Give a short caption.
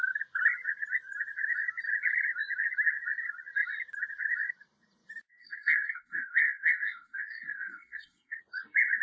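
European bee-eaters calling with their rolling, liquid 'prruip' notes.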